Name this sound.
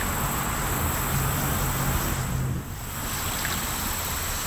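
water splashing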